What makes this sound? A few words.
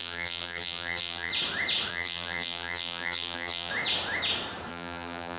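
bird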